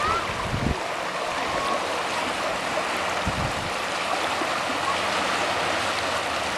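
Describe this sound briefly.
Small waves lapping and washing among the stones of a rocky lakeshore: a steady splashing hiss.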